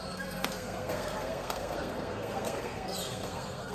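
Badminton rallies in a large hall: scattered sharp clicks of rackets striking shuttlecocks over a steady din of distant voices, with a brief shoe squeak on the court floor about three seconds in.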